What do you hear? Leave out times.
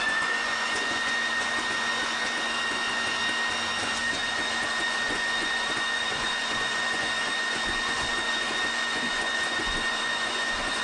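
Electric leaf blower switched on, its motor whining up to a steady high pitch over a rush of air. Its intake is sucking ping pong balls in through a plumbing-pipe barrel.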